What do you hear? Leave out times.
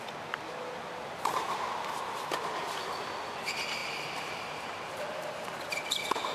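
Tennis rally on an indoor hard court: a tennis ball struck by rackets and bouncing on the court, a sharp knock several times, with brief squeaks of tennis shoes, over steady background noise.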